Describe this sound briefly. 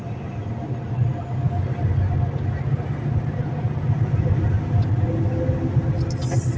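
Inside a lorry cab at motorway speed: steady diesel engine drone and road noise.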